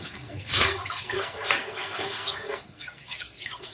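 Kitchen tap water running and splashing into a stainless steel pot as duck eggs are washed by hand, with irregular sloshing.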